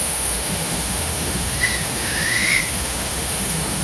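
A bird calling twice about two seconds in: a short whistled note, then a longer one that rises slightly, over a steady background hiss.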